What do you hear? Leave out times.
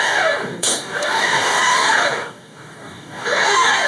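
SCARA robot arm's motors whining through a move, the pitch rising and falling again and again as the joints speed up and slow down, with four sharp clicks along the way.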